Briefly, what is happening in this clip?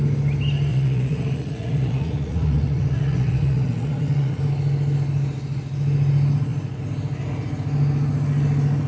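Motorcycle engine running steadily nearby with a low hum.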